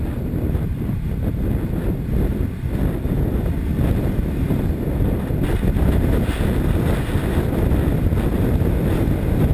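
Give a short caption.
Steady rush of wind on a motorcycle-mounted camera's microphone, mixed with the motorcycle's engine and tyre noise at an even cruising speed.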